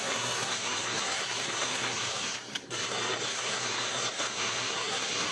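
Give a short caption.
Stick-welding arc from a Hobart 3/32-inch cutting and chamfering electrode at 160 amps, cutting 14-gauge sheet steel.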